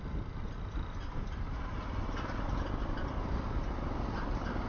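Road and vehicle noise under a heavy, unsteady low rumble, the pattern of wind buffeting the microphone.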